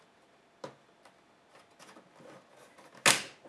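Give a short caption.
Plastic casing parts of a Dell Studio 1558 laptop clicking and knocking as they are handled and pried apart with a small tool.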